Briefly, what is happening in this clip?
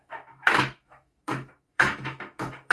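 Hard plastic cups clacking and knocking on a tabletop as they are snatched up and stacked fast, a quick run of sharp knocks.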